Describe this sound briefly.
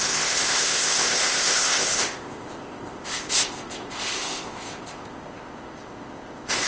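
Electric arc welding on steel.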